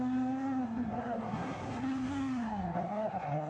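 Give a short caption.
S2000 rally cars' two-litre four-cylinder engines at full throttle on a rally stage, the pitch climbing through the revs and dropping again at each gear change or pass-by.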